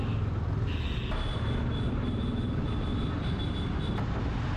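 Motorcycle riding slowly through street traffic: steady engine and road rumble with heavy wind buffeting on the microphone, and a thin high-pitched squeal from about a second in until near the end.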